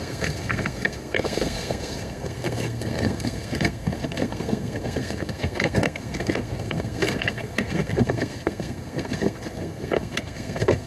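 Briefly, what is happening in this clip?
Irregular clicks, taps and light knocks of a hand tool and plastic parts being worked under a car's dashboard, as small bolts are undone and a part is taken off the heater housing.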